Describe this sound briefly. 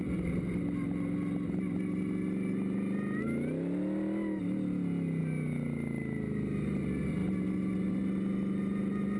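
Vintage modified race car's engine running loud and steady, heard from inside the open cockpit.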